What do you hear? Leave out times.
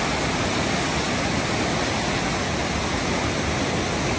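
Whitewater of the glacier-fed Glomåga river rushing through a narrow marble gorge.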